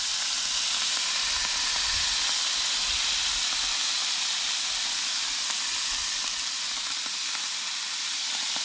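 Water steaming and hissing in a very hot cast iron skillet, with yabby claws boiling in it. A steady, loud hiss.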